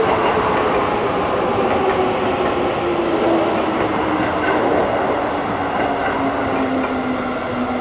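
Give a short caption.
Electric commuter train pulling into a station platform and slowing.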